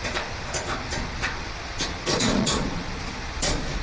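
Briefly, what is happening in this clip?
Metal clicks and clinks of a wrench working on garage door spring and hanger hardware: scattered light clicks.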